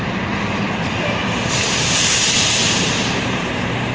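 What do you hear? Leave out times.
Steady low hum of street traffic and idling engines.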